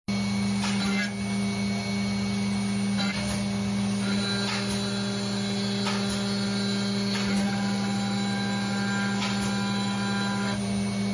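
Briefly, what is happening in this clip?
CNC router spindle running with a steady whine while its bit drills a series of holes into a wooden block.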